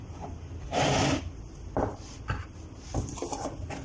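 A metal spoon tipping baking powder into a plastic mixing bowl of semolina and flour with a whisk in it. A short rush of noise comes about a second in, then a sharp click and a few light taps and ticks of the spoon against the bowl and whisk.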